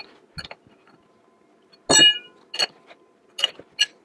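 A large open-end steel wrench clinking and tapping against a steel bearing puller as it is fitted onto and worked on the puller's screw: about six light metallic knocks. The loudest comes about two seconds in and rings briefly.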